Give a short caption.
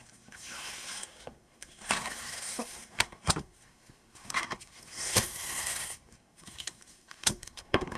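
Handling noise from hand work on parts.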